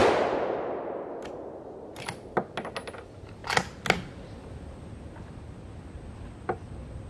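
The fading echo of a 6.5 Creedmoor rifle shot, dying away over about a second and a half. It is followed by a quick series of sharp metallic clicks and clacks from about a second and a half to four seconds in: the Ruger American Predator's bolt being worked to eject the spent case and chamber the next round. One more light click comes near the end.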